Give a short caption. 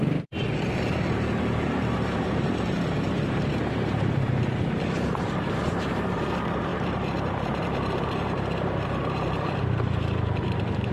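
Small motorcycle engine running at a steady riding speed, a continuous low drone mixed with wind noise on the microphone.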